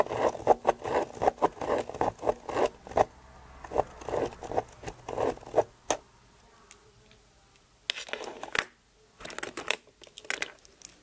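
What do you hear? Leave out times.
Plastic Spirograph gear wheel driven around the inside of a toothed ring by a pen on paper.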